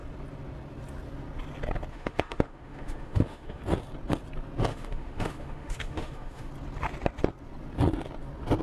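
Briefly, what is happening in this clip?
Frozen carbonated ice coated in matcha powder being bitten and crunched, with many sharp crackles and crunches following one another closely, over a low steady hum.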